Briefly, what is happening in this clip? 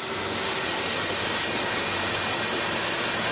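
Freight train of covered hopper cars rolling past: a steady, loud noise of steel wheels running on the rails.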